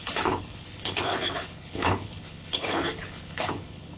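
A spatula stirs and scrapes green tomato paste around a black iron kadai in irregular strokes, about one every half to one second. Under the strokes is a light sizzle of the paste frying in mustard oil.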